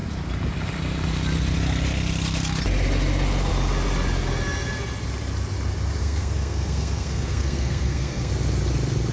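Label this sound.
vehicle engine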